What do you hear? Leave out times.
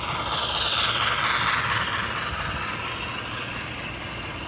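Model trains running on a layout track.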